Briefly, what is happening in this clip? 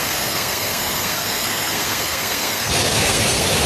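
Fountain water pouring in a sheet over a curved ledge into the pool below: a steady, even rushing splash.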